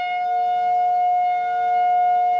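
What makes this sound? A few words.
siren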